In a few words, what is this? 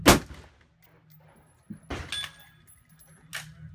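gunshot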